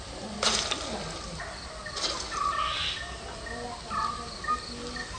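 Bonda batter dropped by hand into hot oil, sizzling in short bursts about half a second and two seconds in as it hits the oil, then a low frying hiss. Faint bird chirps in the background.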